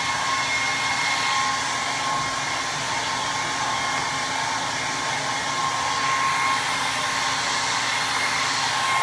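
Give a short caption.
Handheld hair dryer running steadily on wet hair, a loud rush of air with a steady high motor whine.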